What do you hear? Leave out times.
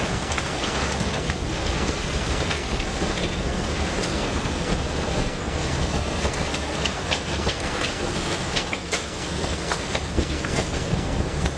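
Tram running along the track: a steady rumble of wheels on rails with a low hum, and a few sharp clicks as the wheels cross rail joints.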